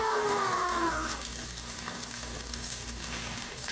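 Pancakes sizzling in a pan on the stovetop, a steady crackling fry. Over the first second and a half a long, drawn-out voice-like call slides down in pitch, and a single click comes near the end.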